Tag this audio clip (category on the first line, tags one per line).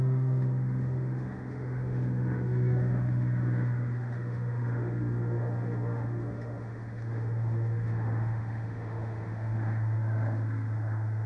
Soundscapes > Nature
soundscape
raspberry-pi
field-recording
Dendrophone
weather-data
phenological-recording
data-to-sound
sound-installation
natural-soundscape
modified-soundscape
alice-holt-forest
artistic-intervention
nature